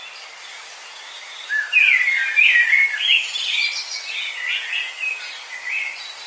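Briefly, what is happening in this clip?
Small birds chirping and chattering in bouts of many short calls, over a faint steady hiss.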